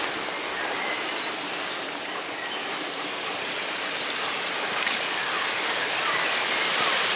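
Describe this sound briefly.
Small woodland stream splashing down over mossy boulders.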